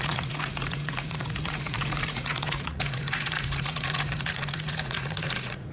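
Handheld milk frother whisking coffee in a glass: a busy crackling fizz of frothing foam and bubbles over a steady low hum, stopping abruptly near the end.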